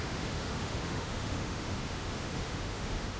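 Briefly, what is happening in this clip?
Steady rush of waterfalls and cascading stream water in a rock gorge.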